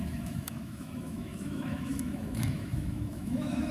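Futsal ball being kicked on a hard sports-hall floor: a few sharp knocks in the first half and near the end. They sit over a steady low hall rumble with players' distant calls.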